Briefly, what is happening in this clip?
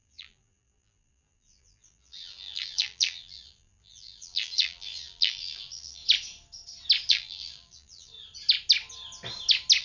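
Bar-winged prinia (ciblek) singing.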